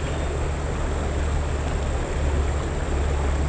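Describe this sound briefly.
Steady rush of water flowing over rocks.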